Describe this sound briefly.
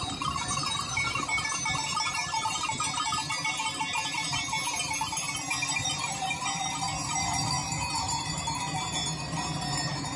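Bells on a herd of goats clanging and jingling continuously as the animals walk by, many bells ringing at once.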